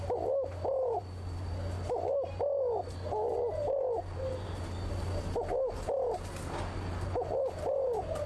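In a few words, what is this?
dove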